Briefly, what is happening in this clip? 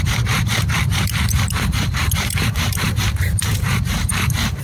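Bow drill being worked.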